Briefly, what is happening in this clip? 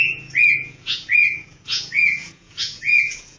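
Sooty-headed bulbul calling: loud phrases of quick, bright chirps repeated over and over with short pauses between them.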